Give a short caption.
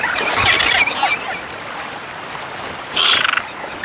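Small waves washing gently onto a sandy beach, with a toddler's short babbling and cooing sounds and a few light taps scattered through.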